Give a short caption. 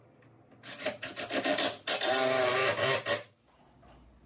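Power drill driving a screw through the cabinet into a wall stud: a few short bursts.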